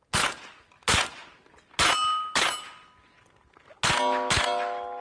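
Six .22 LR shots from an AR-15 fitted with a CMMG Bravo .22 conversion kit, fired about a second apart, each hit ringing a hanging steel target. The last two hits set the steel ringing, and it goes on to the end.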